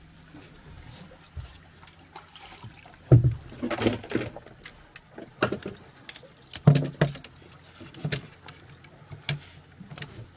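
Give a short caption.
Gear being rummaged through and handled.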